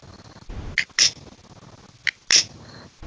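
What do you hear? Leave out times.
Sharp clicks, mostly in close pairs.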